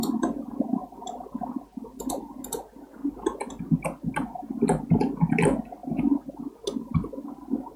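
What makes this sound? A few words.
keyboard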